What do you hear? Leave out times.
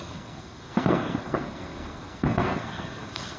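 Aerial fireworks shells bursting.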